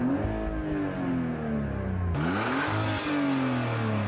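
Car engine revved twice while parked, its exhaust note rising and falling. The second rev, about two and a half seconds in, climbs faster and louder, with a rushing exhaust blast.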